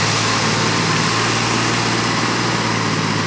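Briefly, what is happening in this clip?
Sonalika DI 740 III tractor's diesel engine running steadily under load as it drags a rotary tiller through a flooded paddy field, fading as the tractor moves away.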